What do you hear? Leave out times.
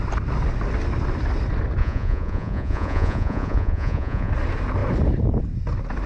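Mountain bike descending a dry dirt trail: wind buffeting the bike-mounted camera's microphone over the hiss of knobby tyres on dirt, with frequent rattles and knocks over bumps.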